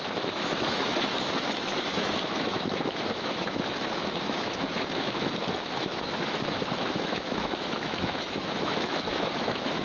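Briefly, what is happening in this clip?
Heavy rain falling steadily on a canvas tent overhead.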